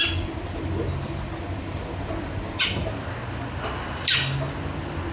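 Caged great-billed seed-finch (bicudo, twa-twa) giving three short, sharp call notes spread over a few seconds, each a quick downward sweep.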